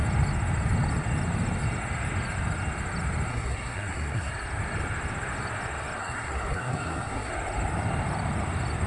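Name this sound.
airplane engine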